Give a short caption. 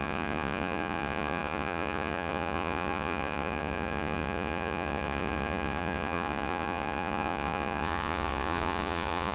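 Diesel farm machinery running while grain is tipped and pushed up into a heap, with a steady whine over the engine.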